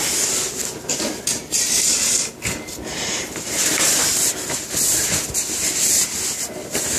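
Hands handling a fishing rod and line close by: irregular rubbing and scratching with a few light clicks.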